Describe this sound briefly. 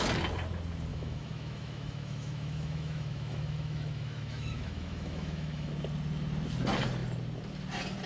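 Toyota off-road vehicle's engine running at low revs while crawling over rocks, its speed rising and falling with the throttle.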